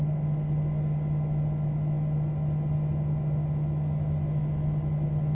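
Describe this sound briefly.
Electric city bus standing at a stop, humming steadily in several tones from its electrical systems.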